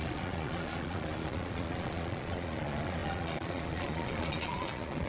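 Steady mechanical din of a steel rolling mill running, with a few sharp metallic clanks as red-hot bars are handled and fed into the rolls.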